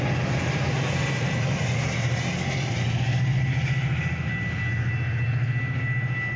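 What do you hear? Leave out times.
Railroad crossing bell ringing steadily while a Metra commuter train sounds its horn in four blasts, long, long, short, long: the standard grade-crossing signal.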